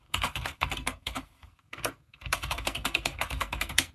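Typing on a computer keyboard: two quick runs of keystrokes with a short pause of about half a second between them, a password typed and then typed again to confirm it.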